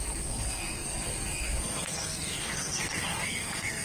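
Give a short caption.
Birds calling at dawn.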